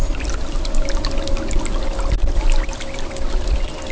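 Shallow chalk stream water running and gurgling, with a steady low rumble underneath.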